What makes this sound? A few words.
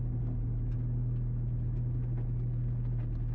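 car engine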